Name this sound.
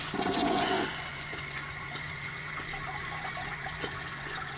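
toilet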